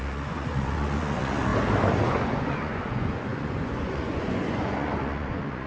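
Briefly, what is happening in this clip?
A car driving past on the street.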